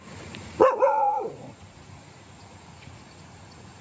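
Dog barking twice: a short, sharp bark at the start and a longer, louder bark about a second in.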